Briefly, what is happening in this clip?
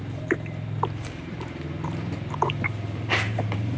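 Clothes and boxes being handled on the floor: a few sharp clicks and light knocks and a short rustle, over a faint steady low hum.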